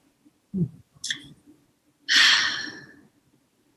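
A woman sighs: a breathy exhale lasting just under a second, about two and a half seconds in. It follows a short, low voice sound near the start of the pause.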